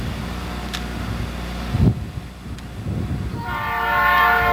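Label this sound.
train horn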